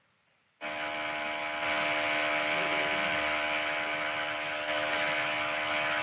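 A loud, steady buzzing noise with several fixed pitches in it, cutting in abruptly about a second in after near silence.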